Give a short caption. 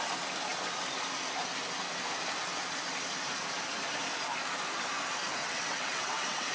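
Tri-ang model train running on the track.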